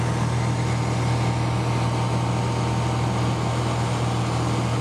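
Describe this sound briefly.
Cabin noise of a Cessna 182RG in cruise flight: the steady drone of its Lycoming O-540 six-cylinder engine and propeller, with a thin steady high tone running through it.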